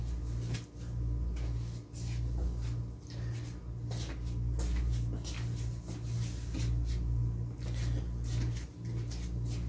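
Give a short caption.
Scattered knocks, clicks and rustles of things being picked up and handled.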